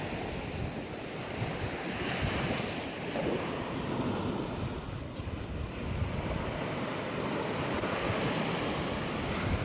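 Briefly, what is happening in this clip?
Sea surf washing steadily on the shore.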